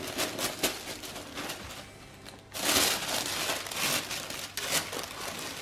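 Tissue paper rustling and crinkling as it is unfolded from around a garment in a box. Small crackles come first while a ribbon is pulled loose; the paper is loudest from about three seconds in.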